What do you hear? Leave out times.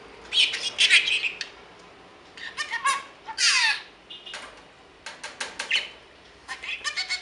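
Green budgerigar chirping and warbling in short bursts.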